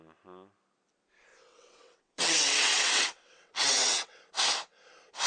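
A person's loud breath bursts close to the microphone, huffing or blowing out hard, four blasts over about three and a half seconds starting a little over two seconds in.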